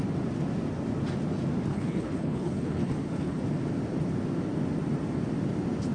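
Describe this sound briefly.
Steady, deep cabin roar of a Boeing 787-9 airliner in cruise, the engine and airflow noise as heard inside the cabin, even throughout with a couple of faint ticks.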